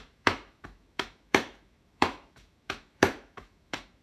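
Hambone body percussion: one hand slapping the thigh and chest in a repeating long-short pattern, about eleven sharp slaps over four seconds.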